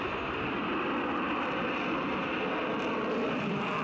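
Jet noise of an F-22 Raptor's twin Pratt & Whitney F119 turbofans as the fighter climbs steeply away, a loud, steady rushing sound with no breaks.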